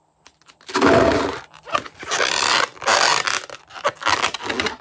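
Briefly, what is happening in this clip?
Hands rubbing and squeezing a rubber balloon close to the microphone: two long spells of dense scraping and crinkling.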